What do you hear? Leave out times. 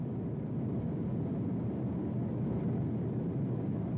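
Steady drone of a jet airliner's cabin in cruise: engine and airflow noise heard through the cabin wall, with a few faint steady tones over it.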